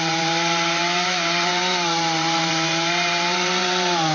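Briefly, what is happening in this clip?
Chainsaw at full throttle cutting through the trunk of an anjili (wild jack) tree.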